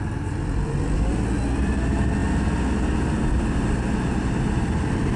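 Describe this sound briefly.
Backhoe loader's Cummins B3.3 four-cylinder diesel engine running steadily as the machine drives.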